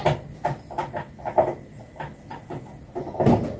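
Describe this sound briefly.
Irregular clacks, knocks and rustles of hands handling a solar charge controller and its wiring.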